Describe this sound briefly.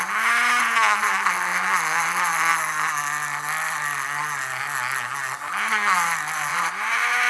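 Rotary tool spinning a brass wire wheel brush against the steel jaw of an adjustable wrench: a high motor whine that repeatedly sags and recovers in pitch as the brush is pressed onto the metal, with the scratchy hiss of the bristles scrubbing the steel.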